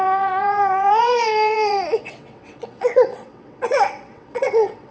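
A toddler crying: a long, drawn-out wail, then a few short sobbing gasps, then another long wail starting near the end.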